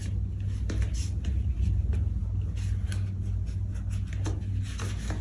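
Leather Birkenstock Madrid Big Buckle slide sandals scuffing and tapping on a tiled floor as the wearer steps and shifts her feet: soft, irregular clicks and rubs over a steady low hum.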